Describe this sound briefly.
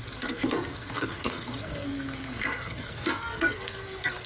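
A metal spoon stirring chunks of chicken in a pot, clinking and scraping against the pot's side again and again at irregular intervals, some strikes ringing briefly. Under it, the chicken sizzles steadily in its cooking liquid.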